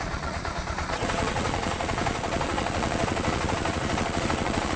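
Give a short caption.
Engine of a portable band sawmill running steadily under the saw's load.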